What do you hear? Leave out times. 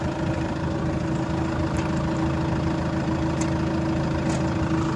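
Car engine idling steadily, a constant low hum with a steady drone above it and a few faint clicks.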